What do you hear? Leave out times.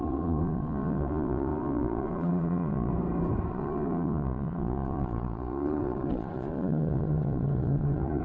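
Electric go-karts running on a rooftop race track.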